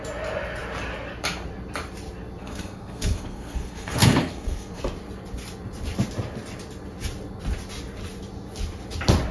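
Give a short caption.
Hard plastic cups and a plastic juice bottle knocked and set down on a table: a handful of sharp knocks and clunks.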